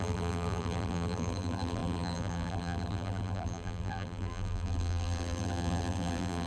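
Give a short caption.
Caterpillar D6R bulldozer's diesel engine working, its note repeatedly dipping and rising again as the load on the machine changes, with a few heavier low surges.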